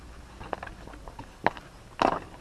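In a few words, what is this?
bicycle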